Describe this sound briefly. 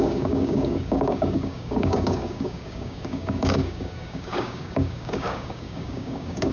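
Self-adhesive contact paper being worked by hand along the edge of a kitchen sink: a few sharp clicks and taps.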